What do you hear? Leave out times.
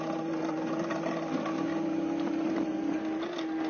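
Excavator engine running steadily.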